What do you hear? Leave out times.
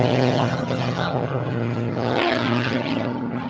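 Extra 300 aerobatic monoplane's propeller engine running loud as the plane passes.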